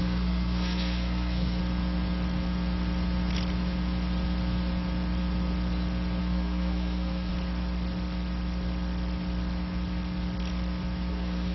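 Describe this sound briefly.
Steady electrical mains hum from the sound system over a faint hush of a large quiet hall, with a few faint brief noises scattered through it.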